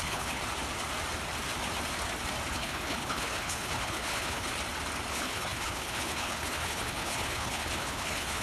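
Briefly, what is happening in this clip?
Calico cat eating from a small bowl: scattered short clicks from its chewing and the bowl, over a steady background hiss.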